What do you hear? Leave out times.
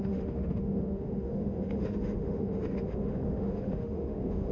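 Steady wind noise buffeting a handlebar-mounted action camera's microphone on a fast road-bike descent, with road rumble from the tyres.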